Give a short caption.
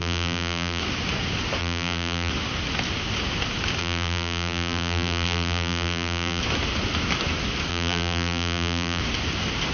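Steady background hiss with faint scattered ticks.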